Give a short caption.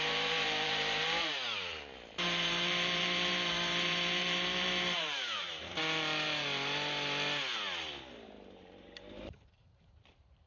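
Small electric chainsaw cutting a half-lap notch into a log, run in about five bursts that start and stop abruptly. Its pitch sags and recovers again and again as the chain bites into the wood.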